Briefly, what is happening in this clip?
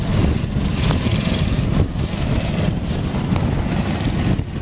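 Several go-kart engines running steadily as the karts circle the track.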